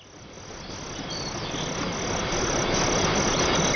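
Nature ambience of insects chirping in an even rhythm, about three pulses a second, over a steady hiss; it fades in from silence and grows louder.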